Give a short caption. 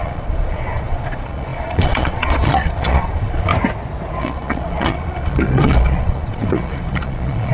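Scattered wooden knocks and clatter as split firewood and wooden pallets are handled and set down.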